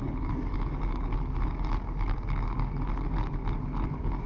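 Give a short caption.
Steady rumble and rattle of a bicycle ridden at speed on a paved trail.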